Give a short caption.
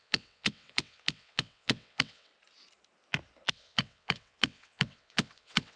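Hatchet chopping along a wooden stick, shaping it into a digging stick.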